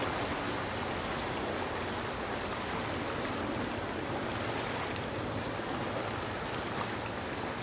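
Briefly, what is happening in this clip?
Steady rushing water and surf, like a boat's wake churning through the sea, with a faint low hum underneath.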